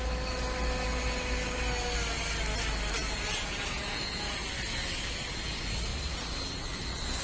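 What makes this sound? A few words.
model boat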